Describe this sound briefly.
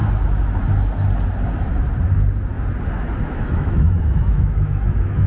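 City street traffic: cars driving past close by on a wide downtown avenue, a steady rumble of engines and tyres on the road.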